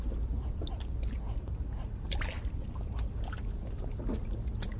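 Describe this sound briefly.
Water bubbling and gurgling at the edge of a lake: irregular small pops and splashes over a low steady rumble.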